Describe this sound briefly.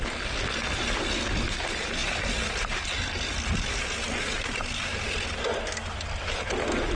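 Mountain bike riding over a dirt singletrack trail: steady tyre and drivetrain noise with frequent small rattles and knocks as the bike rolls over roots.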